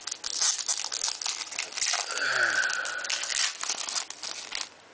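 Foil wrapper of a 2014-15 SP Authentic hockey card pack crinkling and tearing as it is opened by hand, stopping near the end.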